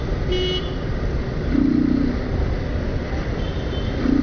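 Bajaj Pulsar NS125 motorcycle running through city traffic, its engine and road and wind noise steady under the rider's microphone. Short horn honks sound over it, one about half a second in and others around two seconds and near the end.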